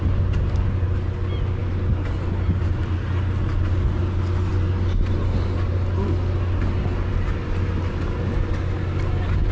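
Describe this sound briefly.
A steady low engine hum runs throughout.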